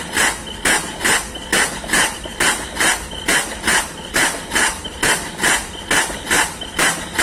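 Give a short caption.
Compressed-air-driven diaphragm pump running, a bit noisy.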